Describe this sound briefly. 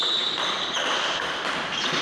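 Table tennis rally: the ball knocks back and forth off the bats and the table in quick, irregular hits, in two spells of play with a short break between them. High squeaks sound among the hits.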